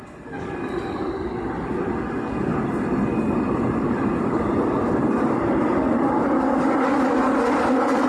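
Seoul Metro Line 8 subway train running in a tunnel: the train noise swells about half a second in and keeps building. A steady hum of several tones from the running gear grows strongest in the second half.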